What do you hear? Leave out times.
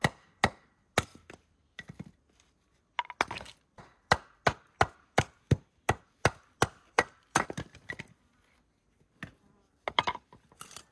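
Firewood being chopped.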